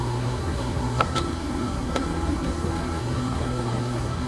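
Steady hum with a noisy fan-like floor, and a few light clicks of oscilloscope front-panel softkeys being pressed between a half and two seconds in.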